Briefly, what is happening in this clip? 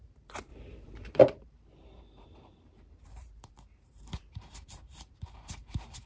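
Hands handling a hollow plastic toy egg shell: scattered knocks, taps and rustling.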